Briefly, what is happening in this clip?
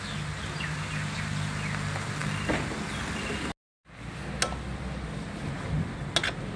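Metal spatula clinking and scraping against a metal wok while stir-frying cabbage.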